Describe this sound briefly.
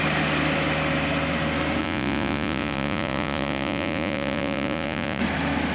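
John Deere compact track loader's diesel engine running steadily as the loader works beside the pickup and lifts a bucket of dirt over the bed.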